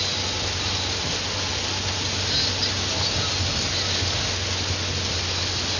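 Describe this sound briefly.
Heavy rain beating on a car's roof and windscreen, heard from inside the cabin over the steady low drone of the engine and tyres on a wet road.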